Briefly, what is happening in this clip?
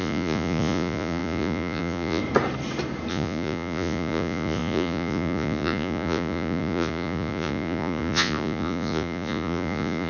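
Close-miked eating: chewing and mouth sounds as fried pork and rice are eaten by hand.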